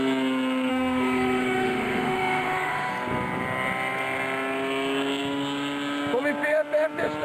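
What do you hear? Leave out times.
Engine and propeller of a radio-controlled aerobatic model plane buzzing as it flies overhead, its pitch rising and falling with throttle and passes.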